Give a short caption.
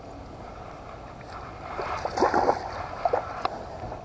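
Water sloshing and knocking around a small aluminium jon boat while a hooked bass is fought to the boat.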